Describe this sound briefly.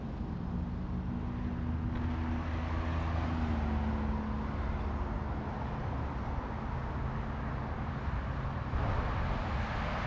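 Street traffic at a city intersection: vehicle engines running.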